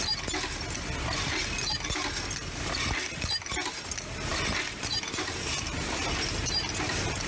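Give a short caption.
Automatic ballpoint pen assembly machine running.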